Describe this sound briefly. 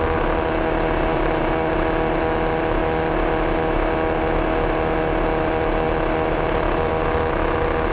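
Two-seater IndyCar's engine heard onboard while lapping at speed, running at a steady pitch that barely changes.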